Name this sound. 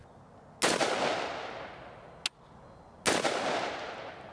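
gunshot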